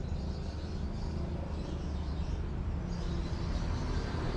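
Bird-market street ambience: a steady rumble of traffic with caged birds chirping over it, the chirping stronger a little past the middle.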